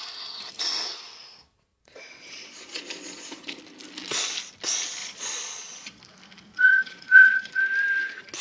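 A person making train noises by mouth: breathy hissing puffs, then three short whistled toots on one pitch about three quarters of the way through.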